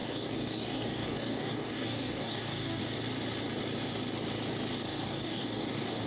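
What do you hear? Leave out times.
Small off-road vehicle's engine running steadily at low driving speed.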